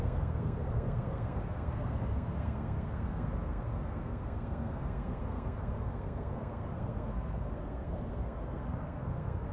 Birds singing, Fighter flight traveling through, The distant sound of traffic, Zoom H6 M/S
Taitung County, Taiwan, 17 January 2014